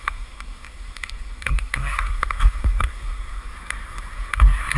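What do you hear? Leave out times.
Splitboard riding through deep powder snow.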